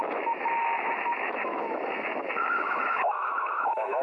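Morse code (CW) tone keyed on and off in dots and dashes, received over band hiss through a Yaesu FT-817ND portable HF transceiver's speaker. The keying stops about a third of the way in, leaving static with a brief higher tone near the end.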